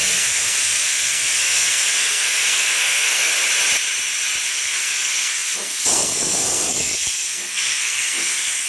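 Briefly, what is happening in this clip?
Steam tank locomotive standing at the platform: a steady hum with several held tones.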